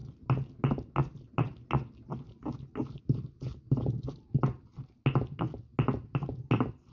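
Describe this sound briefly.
Stone pestle grinding garlic, onion and salt in a volcanic-stone molcajete.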